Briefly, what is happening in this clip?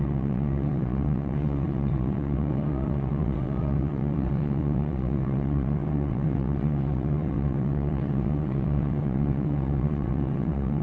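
KAI CC 201 diesel-electric locomotive idling at a standstill, its engine giving a steady, unchanging low drone.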